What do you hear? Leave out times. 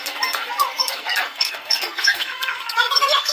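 Skipping rope slapping the hard dirt again and again as it turns, with short sharp impacts from the jumpers' feet.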